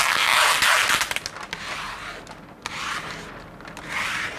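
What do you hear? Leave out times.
A plastic scraper stroking across wet static-cling window film on glass while the film's plastic backing is peeled away.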